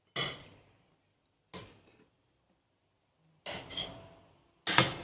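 A metal spoon clinking and scraping against a stainless-steel steamer pot and its perforated plate as steamed dumplings are lifted out: a handful of separate strikes, each ringing briefly, the loudest about four and a half seconds in.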